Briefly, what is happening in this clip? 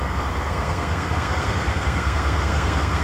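CSX diesel locomotive's engine running with a steady low rumble as it leads a freight train slowly toward the listener.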